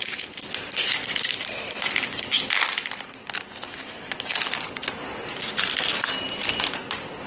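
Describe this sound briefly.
Foil wrapper of a Pokémon booster pack crinkling and tearing as it is opened by hand, in many irregular crackles.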